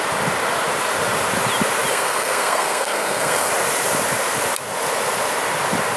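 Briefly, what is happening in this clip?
Steady outdoor background hiss.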